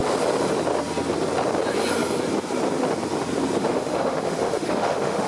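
City bus driving through a flooded street, heard from inside: steady engine and running noise mixed with the wheels pushing through floodwater.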